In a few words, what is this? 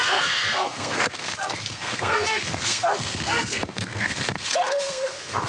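dogs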